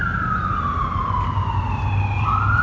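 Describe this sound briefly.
Emergency vehicle siren on a wail setting.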